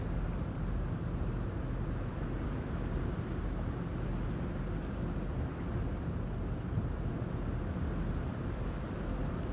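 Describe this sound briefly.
Low, steady rumble of the MSC Grandiosa cruise ship's engines as it moves slowly past, with a faint steady hum running through it.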